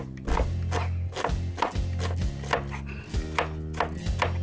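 Large chef's knife chopping onion on a wooden cutting board, sharp even strikes about two to three a second.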